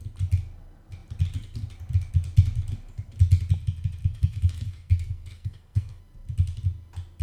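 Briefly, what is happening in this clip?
Typing on a computer keyboard: quick runs of keystrokes, each a low thud with a click, broken by brief pauses.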